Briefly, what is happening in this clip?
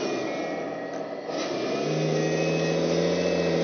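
1/14 metal hydraulic RC articulated dump truck driving forward in low gear.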